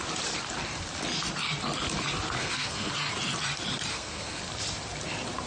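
Chicken pieces sizzling in hot oil in a small electric deep fryer as a wire skimmer stirs and lifts them, with a dog making small noises close by.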